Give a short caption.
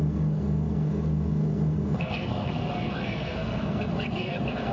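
Twin radial piston engines of a Douglas DC-3 running at high power, swelling as the aircraft comes down the runway.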